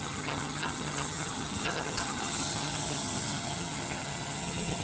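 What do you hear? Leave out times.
Excavator diesel engines running steadily during the recovery of a Komatsu excavator bogged down in a peat pit.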